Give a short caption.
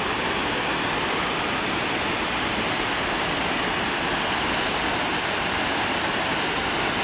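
Snoqualmie Falls: a large waterfall in heavy flow, giving a steady, unbroken rush of falling water.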